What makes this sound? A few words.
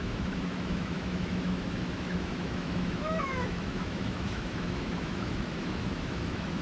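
cat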